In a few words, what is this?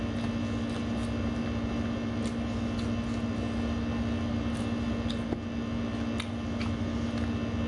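air conditioner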